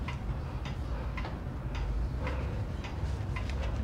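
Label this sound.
clock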